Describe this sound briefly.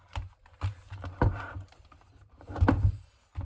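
Hand screwdriver tightening the face-mask screws on a Schutt F7 football helmet: scattered irregular clicks and knocks of the tool and hands against the plastic shell and hardware, over a low steady hum.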